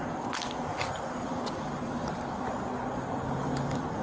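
Low steady hum of a car engine idling, with a few light clicks and rustles from items being handled, the sharpest about half a second in and another at one second.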